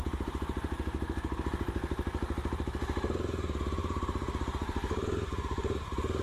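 Yamaha WR155R single-cylinder four-stroke engine at low revs through an FMF Powercore 4 exhaust, a steady run of low, even exhaust pulses as the bike rolls slowly. The sound dips briefly a couple of times near the end.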